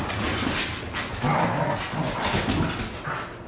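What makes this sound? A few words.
dog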